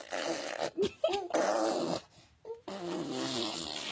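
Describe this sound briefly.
A baby blowing raspberries, making fart-like buzzing noises with the lips: four wavering buzzes.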